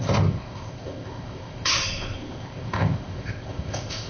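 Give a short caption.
Parts of a photocopier fuser unit being taken apart by hand.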